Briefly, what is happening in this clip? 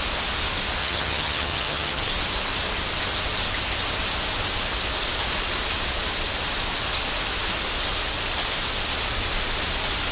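Steady rain falling, an even hiss.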